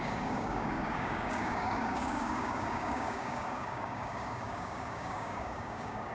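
Road traffic noise from a passing vehicle: a steady noise that swells a couple of seconds in and eases off toward the end.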